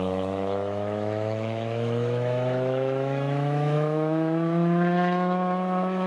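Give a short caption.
Rally car engines at full effort in spliced clips.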